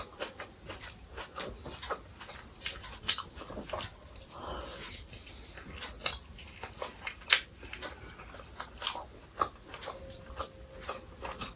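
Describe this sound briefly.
Close-miked eating sounds: wet chewing, lip smacks and small mouth clicks in an irregular stream, as curried mutton and a chicken leg are eaten by hand. A faint steady high whine runs underneath.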